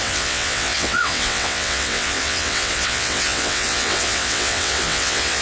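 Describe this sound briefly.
Steady rain falling on waterlogged open ground, an even hiss with scattered sharp drop ticks.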